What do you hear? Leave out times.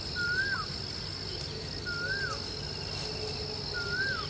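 Steady high-pitched insect buzzing.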